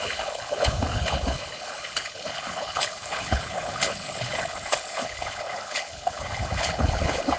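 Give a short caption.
A person swimming in a lake, arm strokes splashing the water again and again at an uneven pace, with occasional low rumbles.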